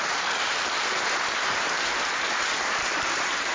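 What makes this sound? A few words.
audience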